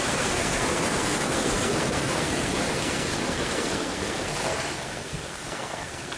Mogán, Gran Canaria, waves on stones
Las Palmas, Spain, 30 January 2017